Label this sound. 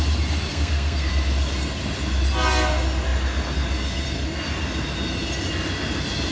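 freight train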